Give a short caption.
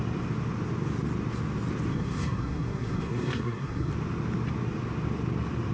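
Domestic cat purring steadily.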